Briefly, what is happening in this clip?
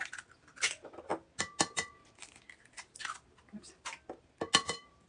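Eggs being cracked one after another on the rim of a ceramic mixing bowl: a series of sharp taps, several leaving the bowl ringing briefly, with the shells crunching as they are pulled apart.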